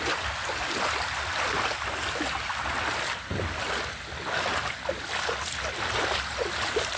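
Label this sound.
wading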